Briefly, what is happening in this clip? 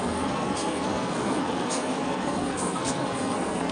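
Steady road and engine noise inside the cabin of a moving minivan.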